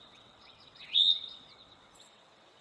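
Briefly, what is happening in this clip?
Male eastern towhee giving its alarm call.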